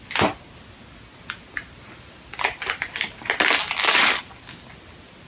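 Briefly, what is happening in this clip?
Silver foil blind-bag wrapper crinkling in irregular bursts as it is handled and pulled open, with short quiet gaps between.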